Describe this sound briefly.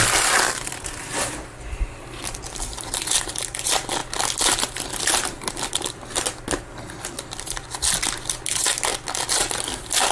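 Foil wrappers of 2021 Panini Mosaic Quick Pitch baseball card packs being torn open and crinkled by hand, in irregular rustling, crackling bouts.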